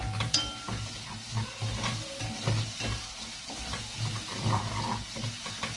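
Onions frying in a pot, sizzling steadily while a wooden spoon stirs them, scraping the pot in repeated strokes.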